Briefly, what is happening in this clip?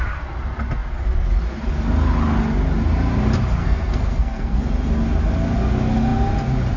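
Kia Towner mini truck's small three-cylinder engine, running on a swapped-in 250cc motorcycle carburetor, pulling the truck along the road, heard from inside the cab.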